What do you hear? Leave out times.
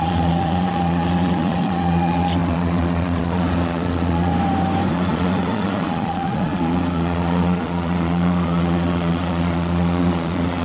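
Off-road 4x4 engine running steadily under load, its pitch drifting up and down a little. A higher, wavering whine comes and goes above it several times.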